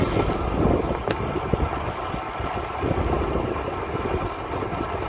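Wind buffeting the microphone over the steady rumble of a bicycle's tyres rolling on rough, patched asphalt.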